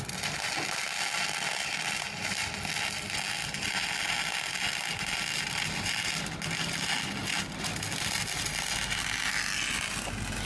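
Three-phase transformer MIG welder arc welding: a steady, dense crackle and sizzle from the arc, with a low steady hum beneath. The arc stops near the end.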